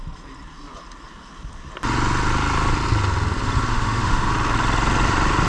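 Motorcycle on the move: engine running under steady wind and road rush, recorded close on the bike. It starts abruptly about two seconds in, after a quieter stretch of faint outdoor background.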